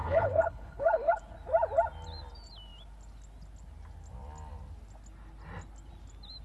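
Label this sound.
zoo animals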